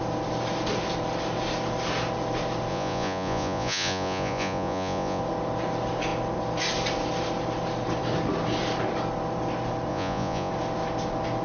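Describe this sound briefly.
A dog rummaging in a plastic kitchen trash can: scattered rustles and clicks of garbage being moved.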